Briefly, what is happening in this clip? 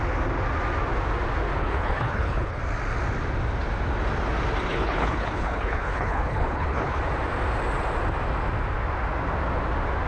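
Steady road and traffic noise from a car driving through city streets: a constant low tyre and engine rumble.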